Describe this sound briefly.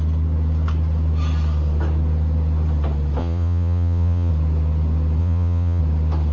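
Skid steer's diesel engine running steadily under load, driving the hydraulics of a Halverson HWP 120 firewood processor while a log is pushed through the splitting wedge.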